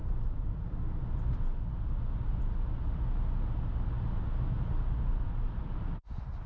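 Steady low rumble of engine and tyre noise heard inside a car's cabin while driving into and through a road tunnel. It cuts off abruptly about six seconds in, giving way to quieter outdoor sound.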